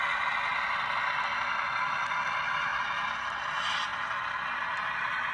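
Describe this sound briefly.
Model freight train rolling past on its track: a steady mechanical rolling noise from wheels and running gear on the rails, with faint light clicks.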